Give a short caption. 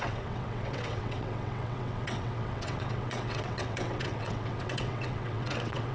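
Light metallic clinks and clanks of tie-down gear being handled, irregular.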